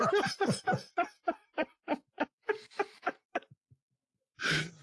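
A man laughing in a long run of short, rhythmic bursts, about three to four a second, that trail off after about three and a half seconds.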